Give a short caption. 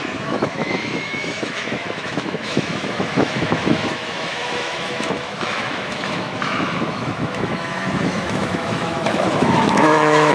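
Racing car engines at full throttle on a hill-climb course. A car revs up through its gears and goes past, its pitch climbing and falling with each shift.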